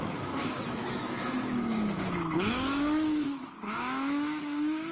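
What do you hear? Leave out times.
Rally car engine revving hard through a tight hairpin.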